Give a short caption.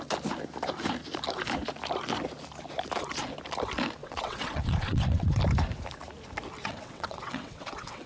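A pony crunching and chewing carrot pieces close to the microphone: a run of short, crisp crunches.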